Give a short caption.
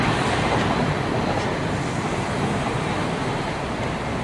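Freight container train passing at speed.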